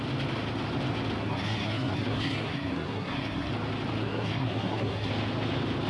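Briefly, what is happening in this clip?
Engine-driven paddy thresher running steadily while rice stalks are fed into its drum, a dense, even noise over an engine hum.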